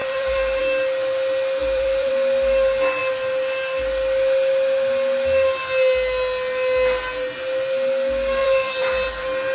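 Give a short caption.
Trim router used as a CNC router spindle, running at full speed with a steady high whine while the machine engraves digits into a wooden board. Extra rasping cutting noise comes and goes as the bit moves through the wood.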